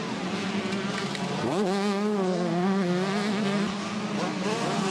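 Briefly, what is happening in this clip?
125cc two-stroke motocross bike engines racing, revving up and down.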